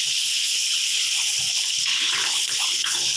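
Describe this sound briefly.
Chicken liver pieces sizzling steadily in hot oil in a steel kadai as they are lifted out with a spoon and slotted skimmer, with a few brief scrapes of metal against the pan.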